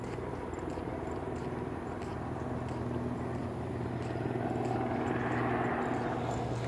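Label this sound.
helicopter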